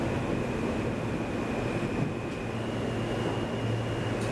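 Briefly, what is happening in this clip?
R160 subway train running on the track: a steady rumble of wheels on rail and traction motors.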